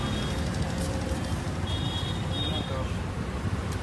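Steady rumble of road traffic, with faint voices of people talking nearby.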